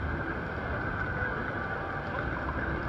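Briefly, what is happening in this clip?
Steady street ambience of a busy pedestrian crossing in the rain: an even wash of noise from the crowd and wet streets, with a low rumble of traffic that comes and goes.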